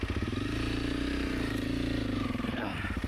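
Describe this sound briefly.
Honda CRF300 Rally's single-cylinder four-stroke engine revving hard under load during a standing-start climb up a steep hill. The revs swing up and down.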